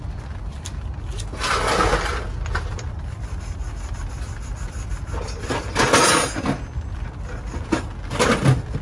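Oil stone rubbed over the aluminium gasket face of a Honda B18C cylinder head, dressing the mating surface for a new valve cover gasket. Three short scraping bursts come about one and a half, five and a half and eight and a half seconds in, over a steady low background rumble.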